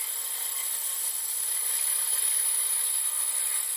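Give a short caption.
Small bench-top power saw running steadily with a high whine as its blade cuts through the plastic hull part of a model kit.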